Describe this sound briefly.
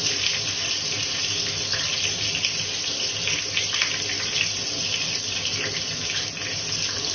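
Ground spice paste frying in hot oil in a steel wok: a steady sizzle, loudest as the paste goes in and easing off slowly.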